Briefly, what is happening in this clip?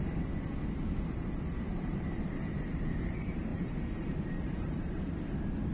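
MTR K-Train electric multiple unit running at speed: a steady rumble of wheels on rail and car body.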